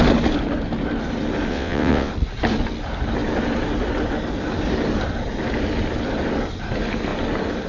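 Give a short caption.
Mountain bike riding fast along a dirt singletrack: steady rumble of the tyres on the dirt and the rattle of the bike.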